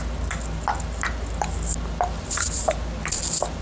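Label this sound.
tongue click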